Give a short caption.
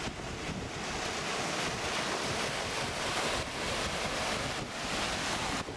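Small surf breaking and washing in shallow water, with wind buffeting the microphone.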